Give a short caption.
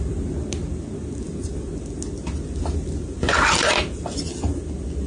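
Small plastic action-figure parts and accessories clicking and tapping as they are handled.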